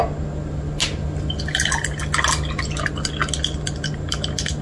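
Carrot juice poured from a clear jug into a glass of ice: faint liquid sounds with a scatter of small clicks as the ice shifts, and one sharper clink about a second in.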